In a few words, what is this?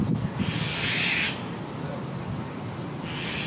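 myna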